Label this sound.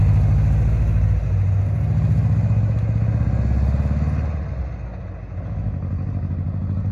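vehicle engine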